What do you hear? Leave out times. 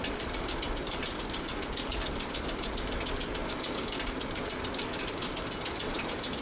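Bicycle freewheel ticking rapidly as the bike coasts, over steady tyre and road noise.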